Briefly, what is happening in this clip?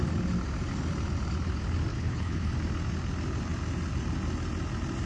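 Farm tractor's diesel engine running steadily as it tows empty sugarcane cars along narrow-gauge track.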